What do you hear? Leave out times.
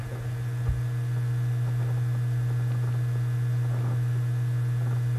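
Computer keyboard being typed on in short bursts of clicks.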